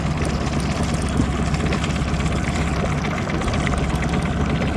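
Steady low hum of a boat motor running at idle.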